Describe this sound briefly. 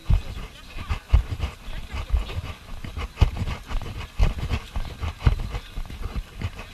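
Wind buffeting a camera microphone outdoors: a continuous low rumble broken by many irregular thumps.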